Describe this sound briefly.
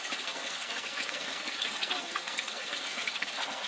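Water running and gushing steadily, with small clicks and splashes of handling.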